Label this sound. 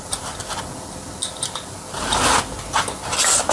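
test probes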